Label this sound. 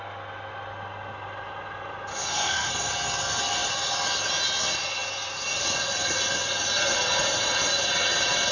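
circular saw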